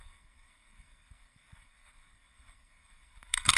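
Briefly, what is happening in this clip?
Wind rumbling on the microphone.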